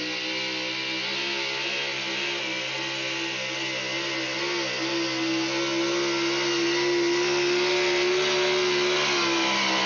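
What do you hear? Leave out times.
Pull-truck engine on a pickup dragging a weight sled.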